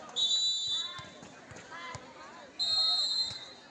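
Referee's whistle blown twice, each blast a steady shrill tone lasting under a second, about two and a half seconds apart, the official signal in volleyball that lets the server serve.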